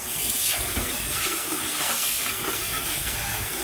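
Tap water pouring steadily into a steel pot of biryani rice, starting just after the beginning, to wash the rice.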